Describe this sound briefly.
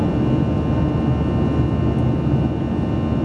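Steady drone of a Boeing 737-800's CFM56-7B jet engines at climb power heard inside the cabin: a dense low rumble and airflow rush with several fixed whining tones above it.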